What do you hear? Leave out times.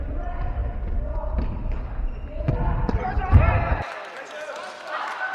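Futsal being played in a reverberant sports hall: players shouting to each other over the thuds of a futsal ball kicked and bouncing on the wooden floor.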